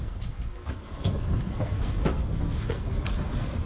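Low steady rumble of a Mercury outboard motor running at trolling speed, with irregular knocks and clatter as a fishing rod is taken up and handled on the boat.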